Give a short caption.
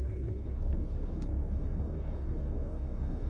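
Fishing boat's engine running steadily with a low rumble.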